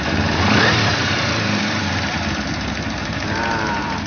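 Kawasaki Ninja 250 FI parallel-twin engine idling with a fast, even metallic clatter ("kletek-kletek"), the complaint heard when it is started cold in the morning: the sign of a failed cam chain tensioner letting the timing chain rattle.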